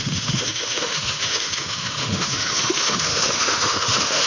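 Irrigation water gushing steadily through a channel into a rice paddy, a little louder near the end.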